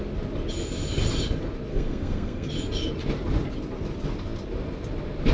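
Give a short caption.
V3A tram running along the track.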